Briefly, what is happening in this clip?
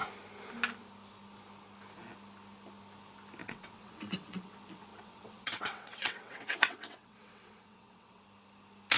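Small hand tools and parts clicking and tapping on a workbench during fine soldering work.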